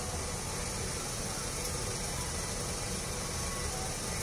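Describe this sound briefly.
A 2018 Gillig Low Floor 29-foot CNG transit bus running, heard from inside the cabin: a steady drone of engine and road noise.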